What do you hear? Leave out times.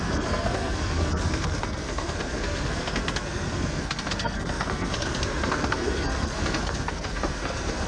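Close-up running noise of the 15-inch-gauge steam locomotive 'The Bug' on the move: a steady mix of rail clatter and running gear.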